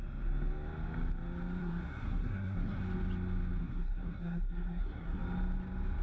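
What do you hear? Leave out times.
Motorcycle engine heard from an onboard camera, its revs rising and falling several times as the throttle opens and closes, over a steady low rumble of wind on the microphone.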